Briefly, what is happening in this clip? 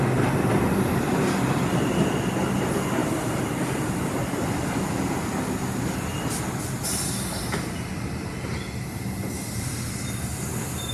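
R142 subway train pulling out of the station and running past, its wheels and motors rumbling loudly.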